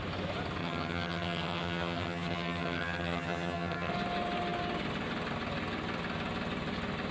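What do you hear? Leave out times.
A vehicle engine idling with a steady low hum, under continuous crowd chatter.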